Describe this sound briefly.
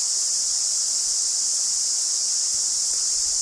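Steady, high-pitched, unbroken drone of a chorus of cicadas.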